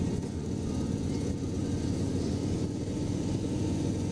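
Harley-Davidson Softail Slim's V-twin engine running steadily at low speed, held in second gear on a rough, loose road surface.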